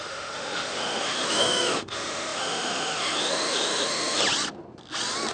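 Power drill with a half-inch bit boring straight down through a wooden wall header, the motor whine shifting up and down in pitch under load. It stops for a moment about two seconds in, runs again until near the end, then gives one short last burst.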